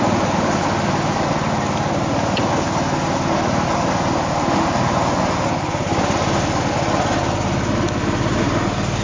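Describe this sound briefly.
Small boat engine running steadily at an even pace, with no change in speed.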